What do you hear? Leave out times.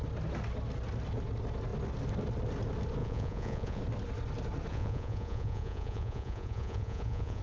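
Can-Am Commander 1000 XT side-by-side's Rotax V-twin engine running at low trail speed.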